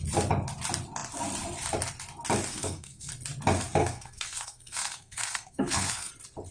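A wooden spatula stirring and tossing curd-soaked poha (flattened rice) with grated coconut in a nonstick kadai while it sautés: repeated scraping strokes, about two to three a second.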